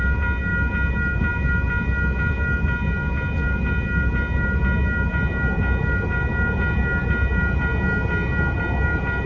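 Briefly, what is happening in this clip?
Railroad grade-crossing bells, among them a Safetran mechanical bell, ring steadily and without pause. Beneath them is the rumble of an MTS light-rail train rolling through the crossing.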